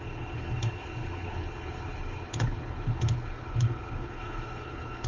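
Computer mouse clicking every second or so, with a cluster of clicks partway through, while on-screen video layers are dragged and resized.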